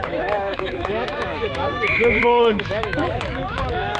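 Several voices of players and spectators calling out across a rugby pitch, with one loud, held shout about two seconds in.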